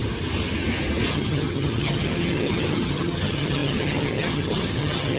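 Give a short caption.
Loaded freight train wagons rolling past close by at speed: a loud, steady rumble of steel wheels on rail with a rapid clickety-clack of wheelsets crossing rail joints.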